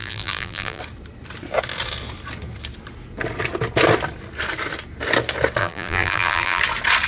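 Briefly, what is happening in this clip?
A small clear plastic parts bag being handled and opened, crinkling, with little metal screws clicking as they are tipped out onto a desk.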